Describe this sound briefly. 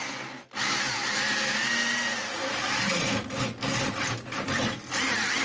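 A corded electric drill boring through 6 mm steel plate.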